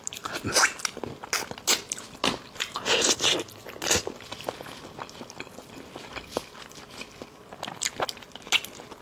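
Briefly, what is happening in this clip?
Close-miked chewing and biting of braised pig's trotter.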